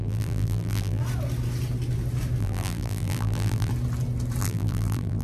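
Steady low hum with scattered clicks, rattles and rustling as frozen-food packages are handled at an open glass-door freezer case; faint voices behind.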